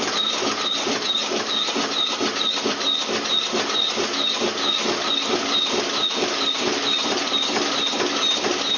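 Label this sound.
punching press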